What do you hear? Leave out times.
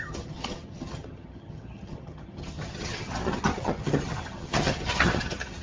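Packaging being handled and opened.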